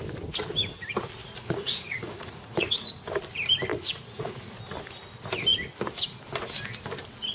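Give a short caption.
Footsteps knocking on a wooden boardwalk in a steady walking rhythm, with small birds chirping all around.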